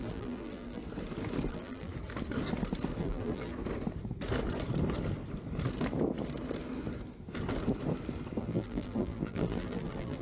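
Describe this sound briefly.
Mountain bike riding fast down a dirt flow trail: steady rumble of wind buffeting the microphone and tyres on dirt, with scattered rattles and knocks from the bike.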